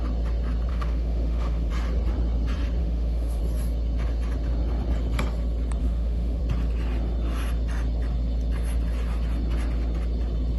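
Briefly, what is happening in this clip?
A metal spoon scraping and dabbing a white paste onto the paper of a toilet paper roll, with its spoonfuls taken from a glass dish. This gives irregular soft scratchy rubbing strokes over a steady low hum.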